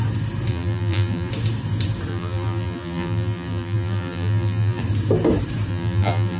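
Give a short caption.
Food sizzling steadily in a frying pan, with a few sharp ticks of a utensil or spitting oil.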